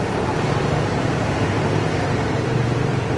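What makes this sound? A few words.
traffic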